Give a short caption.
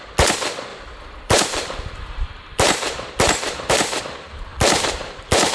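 CMMG Banshee AR-style pistol in 4.6x30mm with a muzzle brake, fired semi-automatically.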